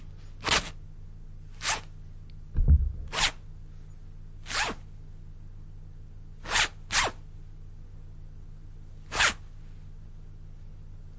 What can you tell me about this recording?
FX Hoodie Zipper LR
Zipper on a hood, up and down...
effects, recording, sounds